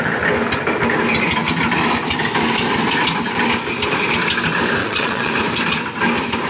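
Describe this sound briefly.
Engine of a water-well boring rig running steadily, with a rapid train of sharp knocks over its steady noise.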